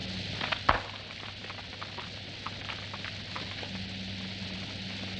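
A stained-glass window pane breaking with one sharp crack about half a second in, followed by scattered small clicks, over the steady hiss and hum of an old film soundtrack.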